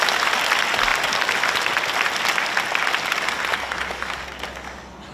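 Audience applauding: many hands clapping together, dying away about a second before the end.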